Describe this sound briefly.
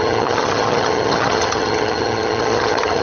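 Bissell Purple Helix vacuum running steadily, its open hose sucking up a pile of lint, glitter and confetti.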